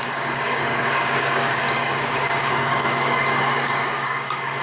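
Hot air gun's fan running steadily on the bench with a faint hum and whine, while a knife blade pries the touchscreen glass away from its heat-softened adhesive, giving a scattering of small sharp clicks and ticks.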